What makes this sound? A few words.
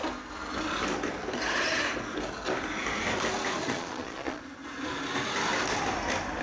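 RC car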